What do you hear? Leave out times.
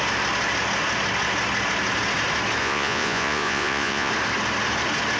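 Heavy truck and skid steer loader engines running steadily.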